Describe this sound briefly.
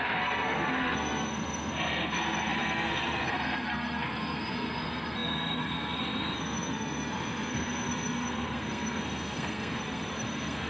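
JCB backhoe loader's diesel engine running steadily under load as the backhoe arm digs and swings its loaded bucket, with a faint high whine at times.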